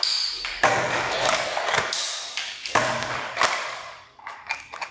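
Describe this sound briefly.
XM1014 Benelli M4 Super 90 gel blaster shotgun being fired repeatedly, each shot a sharp plastic clack with a short ring.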